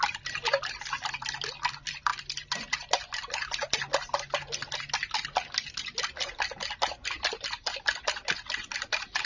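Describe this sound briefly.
Raw eggs being beaten by hand in a bowl: the utensil clicks against the bowl in a quick, even rhythm, with the liquid egg splashing.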